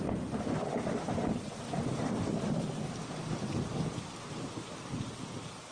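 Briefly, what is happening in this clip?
Thunderstorm.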